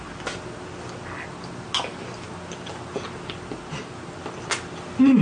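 Close-miked chewing of a mouthful of food, with soft wet mouth clicks. About five seconds in comes a short low 'mm' hum, falling in pitch, followed by a few sharp lip smacks near the end.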